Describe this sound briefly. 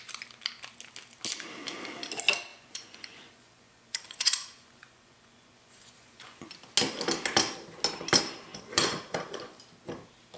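Irregular metallic clinks, knocks and scrapes as a Rav Bariach padlock is handled and clamped into a small bench vise with brass-padded jaws, with a few longer scraping stretches between quieter gaps.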